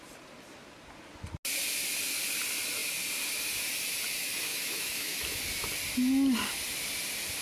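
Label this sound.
woman's voice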